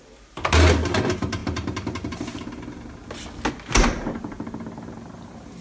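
The doors of a Haier HB14FMAA American fridge freezer being shut one after the other: a heavy thud about a second in, the loudest sound, then a second, lighter knock about three seconds later.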